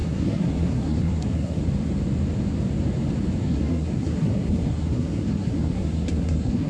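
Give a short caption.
Steady low roar inside a jet airliner's cabin in flight: engine and airflow noise heard from a window seat.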